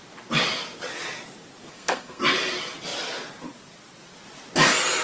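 A man's hard, effortful breathing while doing pull-ups on a doorway bar: loud breaths in bursts about every two seconds, with a short click a little after one and a half seconds in.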